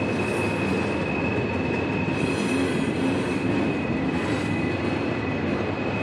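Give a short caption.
Loaded freight cars of a long train rolling around a sharp curve: steady high-pitched wheel flange squeal over the low rumble of the cars.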